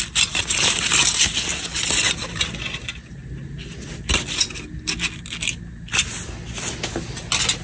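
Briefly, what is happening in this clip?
Crumpled aluminium foil crinkling and crackling in irregular bursts as gloved hands unfold and handle it.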